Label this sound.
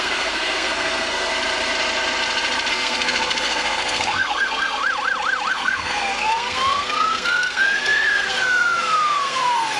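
siren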